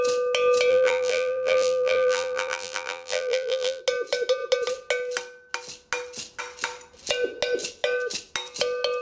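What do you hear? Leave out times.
Forged-metal double agogo bell struck rapidly with a wooden stick in a rhythmic pattern. The bell is left ringing open for stretches and muted by the holding hand for others, so its ring alternates between long and cut short.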